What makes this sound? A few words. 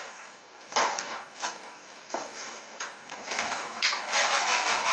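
foil tray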